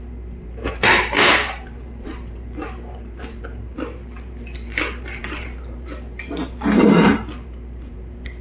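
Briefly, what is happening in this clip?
Chopsticks and dishes clattering against a metal pot and mug: a handful of sharp knocks and clinks.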